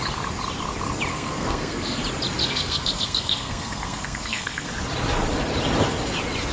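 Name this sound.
waves and birds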